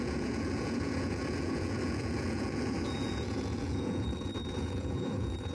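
Street traffic noise: a diesel coach and passing cars making a steady, dense rumble that starts abruptly, with a faint thin high whine from about halfway in.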